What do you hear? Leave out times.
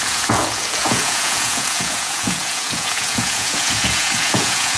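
Diced tomatoes and chopped garlic frying in hot oil in a non-stick frying pan: a steady sizzle.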